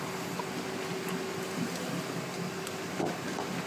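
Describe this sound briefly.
Steady hum of a tour boat's engine under way.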